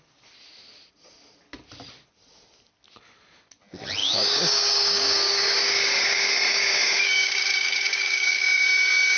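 DeWalt D26204K compact plunge router, which is quiet for the first few seconds, then switches on about four seconds in. Its whine rises quickly as it spins up, then it runs steadily at full speed.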